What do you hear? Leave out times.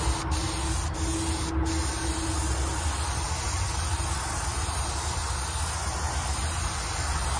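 Airbrush spraying gold leaf adhesive (size) in a steady hiss.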